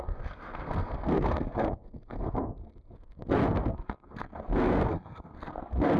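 Loud bursts of rushing, rubbing noise on a waterproof camera's microphone as the camera is swung and jostled about, coming roughly once a second.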